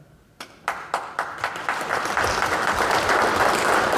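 Audience applauding: a few scattered claps about half a second in, quickly filling out into steady clapping.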